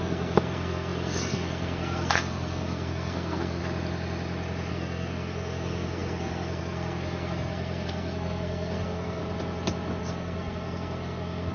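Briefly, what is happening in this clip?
Toyota Prius's petrol engine running at a steady idle, a low hum of several tones, heard from the rear of the car.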